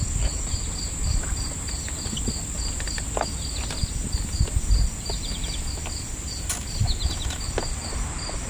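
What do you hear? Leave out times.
Insects chirping steadily.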